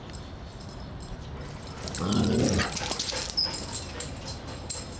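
Two dogs at play, a giant schnauzer and a greyhound mix: about one and a half seconds in, one dog gives a short, low, wavering vocal sound, overlapped by a quick run of sharp clicks and rattles. A brief high squeak comes near the middle.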